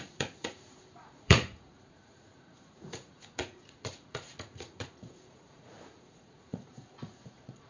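Light taps and clicks of fingers on a paper sheet and on small plastic slime tubs as they are handled, in two loose runs of quick taps, with one much louder knock about a second in.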